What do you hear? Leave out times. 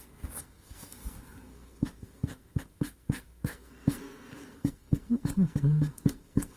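Sharpie marker tapping and stroking on a thin wooden model piece while colouring in a small design.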